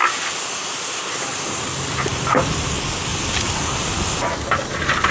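Wood fire crackling and hissing, with two sharp pops, the louder one about two and a half seconds in, then a run of small crackles near the end.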